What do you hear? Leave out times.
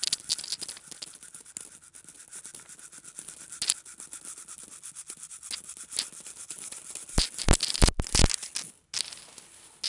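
Vacuum cleaner sucking up small debris: a thin airy hiss in stop-start stretches, with several loud sudden bursts as bits of debris are pulled in.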